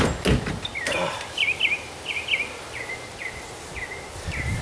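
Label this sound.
boat hull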